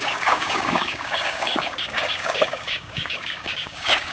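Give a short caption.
Feet splashing and wading through shallow muddy water in a flooded rice paddy, against a rapid, evenly pulsing animal chorus that carries on throughout.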